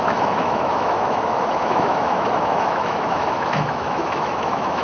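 A steady rushing noise like running water, with a few faint, distant firework pops.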